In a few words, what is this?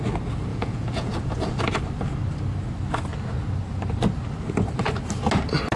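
plastic panel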